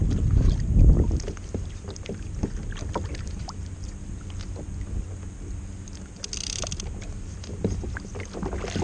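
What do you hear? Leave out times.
Wind rumbling on the microphone and water lapping against a fishing kayak at sea, with scattered small clicks and knocks of gear.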